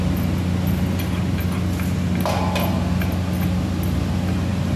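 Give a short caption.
A steady low mechanical hum, with sharp metallic clinks and taps of hands against a steel plate while dough is kneaded.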